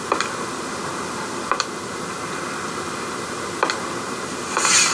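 Four sharp clicks, each quickly doubled, spaced a second or two apart over a faint steady hiss with a thin high tone.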